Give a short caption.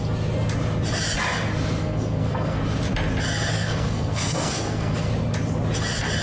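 Antique stationary gas engines running.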